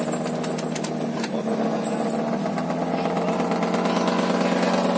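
Fishing trawler's engine running steadily while towing the trawl net, with a few light clicks and knocks in the first second or so.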